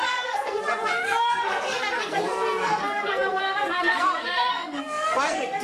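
Several people talking and calling out over one another: lively party chatter from a group of guests.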